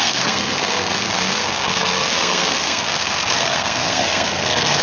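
Engines of vintage demolition derby cars running, their pitch rising and falling as they rev.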